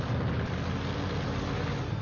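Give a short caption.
Modified V8 engine of a two-wheel-drive pulling truck, blower sticking up through the hood, running loud and steady at idle with no revving.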